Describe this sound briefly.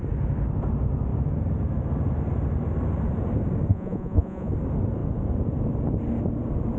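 Kawasaki Z650's parallel-twin engine running at a fairly steady pitch while riding, with wind buffeting the microphone.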